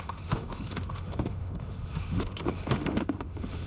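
Metal fish stringer clicking and knocking as it is handled and a fluke is clipped onto it, irregular sharp clicks over a steady low rumble.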